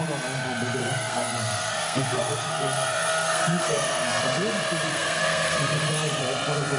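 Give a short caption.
Turbine-powered RC scale model of a Eurocopter EC120 Colibri helicopter in flight: a steady high turbine whine over the sound of the rotor.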